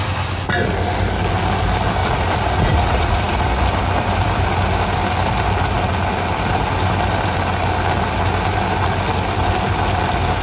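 A stainless-steel pan lid clinks once about half a second in as it is lifted, then a steady sizzle of noodles and vegetables frying in the open pan.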